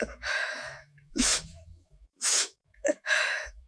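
A woman crying: a run of short, sharp sobbing breaths, about one a second.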